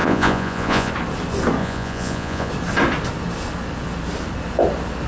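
Pencil strokes scratching softly on drawing paper, with a few light knocks and bumps, the loudest about three seconds in.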